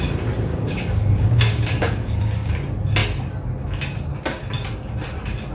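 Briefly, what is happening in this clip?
Ice cubes clinking against a large glass punch bowl as the punch is stirred: scattered light clinks and taps over a low steady hum.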